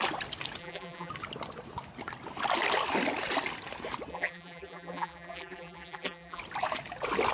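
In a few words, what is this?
water splashing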